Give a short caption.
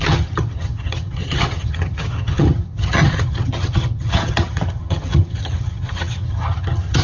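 Kitchen scissors cutting and crunching through a corrugated cardboard box, with irregular sharp snips and cracks over a crinkling rustle.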